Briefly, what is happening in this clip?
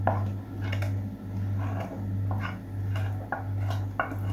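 A spoon stirring and scraping thick chocolate caramel sauce in a plastic mesh sieve, with scattered light clicks and taps against the sieve.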